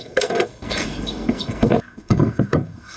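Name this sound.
equipment handling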